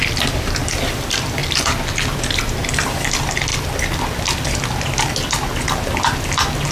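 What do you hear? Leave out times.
Large dog chewing and biting raw chicken.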